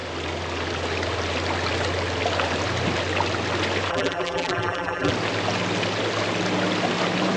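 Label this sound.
creek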